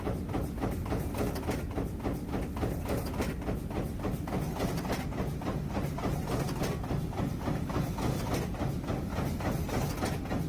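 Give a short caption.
2006 Burr Oak FP3 100-ton fin press line running.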